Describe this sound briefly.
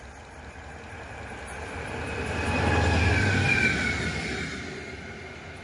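A locomotive passing along the line.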